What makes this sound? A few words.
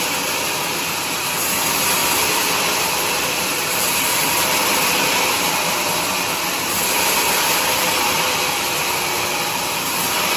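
band saw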